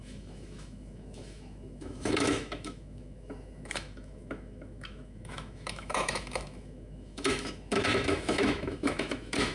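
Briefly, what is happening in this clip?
Scattered plastic clicks and knocks of kitchen appliance parts being handled and fitted together.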